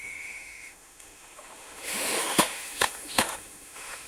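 A tin-can bite indicator on a staked fishing line clinking three sharp times, about half a second apart, after a short rustle: the sign that fish have started taking the bait. A faint steady high tone sounds during the first second.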